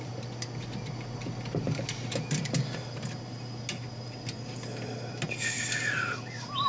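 Light clicks and taps of small plastic and metal parts as a part is fitted by hand into a VCR tape mechanism, clustered about two to three seconds in. Near the end comes a short wavering squeak, the loudest sound, over a steady low hum.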